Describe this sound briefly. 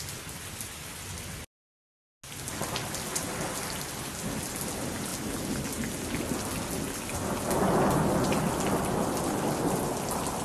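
Thunderstorm: steady heavy rain with sharp drop ticks.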